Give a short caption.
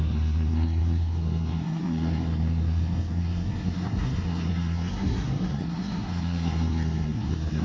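Turbocharged Mitsubishi Lancer's engine idling steadily.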